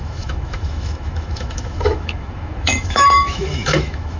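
A few light metallic knocks and clinks as the stamped steel lower oil pan is handled and worked free of the engine; the loudest clink, about three seconds in, rings briefly.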